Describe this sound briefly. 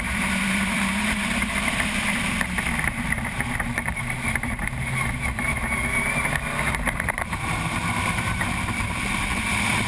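Formula Vauxhall Junior racing car's engine heard from on board under hard acceleration, its pitch rising again and again and dropping back as it is driven up through the gears.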